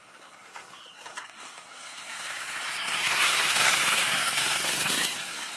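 A motor vehicle passing close by: its engine grows louder to a peak about four seconds in, with a rapid, even firing rhythm, then falls away sharply just after five seconds.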